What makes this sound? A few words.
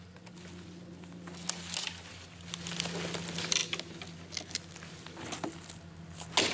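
wood cracking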